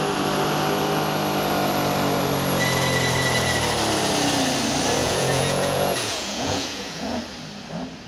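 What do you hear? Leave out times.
Pro stock semi truck's diesel engine at full throttle pulling the sled.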